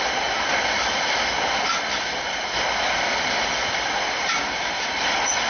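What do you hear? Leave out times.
Empty freight wagons rolling past: a steady rumble of wheels on rail, with irregular sharp clicks as wheels cross rail joints and a steady high metallic ringing from the wheels.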